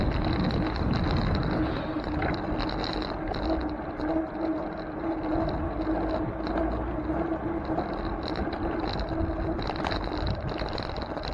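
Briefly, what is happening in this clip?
City street traffic heard from a moving bicycle, under a steady low hum.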